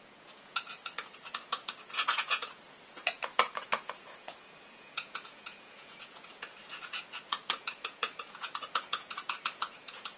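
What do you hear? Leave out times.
Small metal palette knife dabbing and dragging thick white acrylic paint onto a stretched canvas: a run of quick, irregular taps with a few short scrapes.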